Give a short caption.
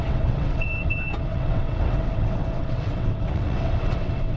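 Cab sound of a Vossloh G 1206 diesel locomotive under way: a steady low engine drone and running noise.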